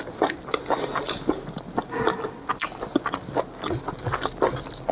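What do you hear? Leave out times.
Close-up eating sounds: chewing a mouthful of rice and egg curry while fingers mix rice and curry on the plate, heard as irregular small clicks and smacks.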